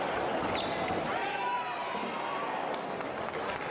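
Fencers' footwork on the piste: shoes squeaking in short rising and falling glides, with a few sharp clicks of steps and blades in the first second, over the voices of a large hall.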